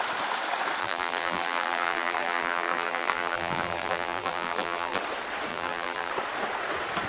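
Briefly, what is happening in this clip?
Water running steadily down a rock cascade into a garden pond: a constant, even rushing.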